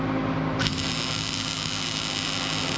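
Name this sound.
MIG welder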